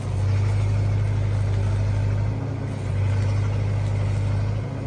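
Stick (SMAW) welding arc crackling and hissing steadily during the cap pass on the bottom of a steel pipe joint, over a steady engine hum.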